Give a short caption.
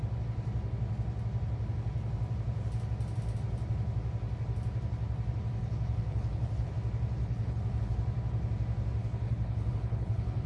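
Scania K360EB4 coach's five-cylinder diesel engine and road noise heard from inside the Irizar i6 cabin while under way: a steady low drone with a faint, steady higher whine.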